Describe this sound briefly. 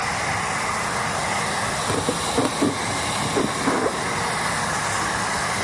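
Handheld electric heat gun running, its fan blowing a steady stream of hot air as it is passed over vinyl wrap to shrink and set it down.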